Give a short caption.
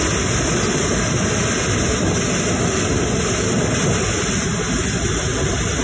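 Rolls-Royce Trent 900 turbofans of a Qantas Airbus A380 running at low taxi power as the aircraft rolls past close by, a steady rushing jet noise that holds level.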